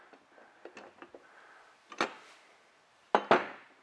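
Metal parts of a hand-crank winch unit clicking lightly as its spool is taken out of the housing, with a sharper knock about two seconds in and two louder knocks near the end as the spool is set down on the table.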